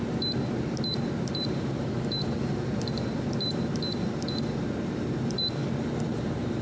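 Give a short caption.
Canon imageRUNNER ADVANCE touchscreen giving a short high beep with each key press as an email address is typed on its on-screen keyboard, about twenty beeps at an irregular typing pace. A steady low hum runs underneath.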